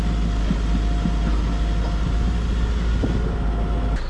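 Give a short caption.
Vehicle driving on a rough off-road track.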